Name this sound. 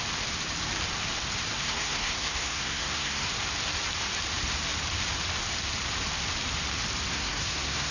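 rain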